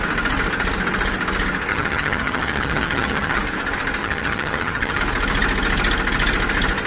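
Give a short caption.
A steady, continuous motor-like drone.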